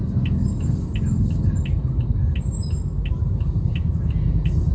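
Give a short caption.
Steady low rumble of a car idling and creeping in slow street traffic, heard from inside the cabin, with a faint regular ticking.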